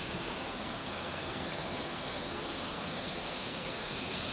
recorded at Iracambi, a NGO dedicated to protect and grow forest